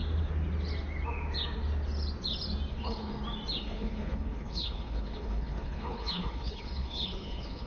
sunday afternoon street ambience, recorded from the balcony of Babica house